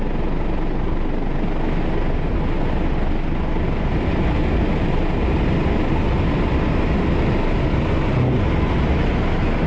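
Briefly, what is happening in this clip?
Cabin noise of a Tesla Model 3 Performance driven hard on track: steady tyre, road and wind noise with no engine sound.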